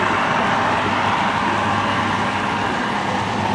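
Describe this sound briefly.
HO scale model trains running on a club layout amid a steady hubbub.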